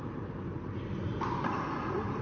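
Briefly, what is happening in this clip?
Rubber handball being hit against the wall and bouncing on the court floor in a rally.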